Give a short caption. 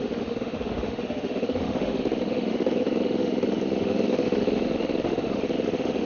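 Dirt bike engine running steadily under way, heard up close from on board.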